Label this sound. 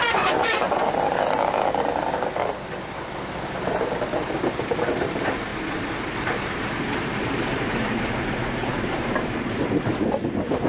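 diesel train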